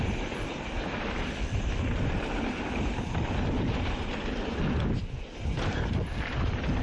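Wind rushing over the microphone and mountain bike tyres rolling and rattling over a hard-packed dirt trail during a fast descent, with a brief lull about five seconds in.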